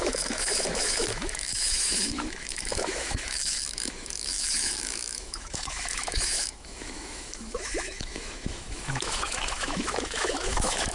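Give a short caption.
Spinning reel being cranked to bring in a hooked fish, a steady run of rapid gear clicking and rattling.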